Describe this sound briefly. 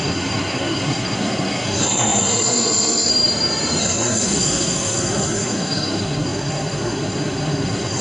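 Mumbai Metro electric train pulling into an elevated station platform: a steady rumble of wheels on the track, with a motor whine falling in pitch as the train slows.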